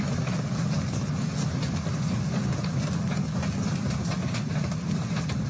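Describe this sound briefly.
Heavy hailstorm: a dense, continuous clatter of hailstones pelting down, with many sharp individual impacts over a low, blustery rumble.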